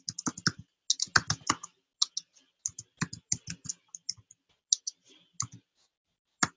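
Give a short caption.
Keystrokes on a computer keyboard.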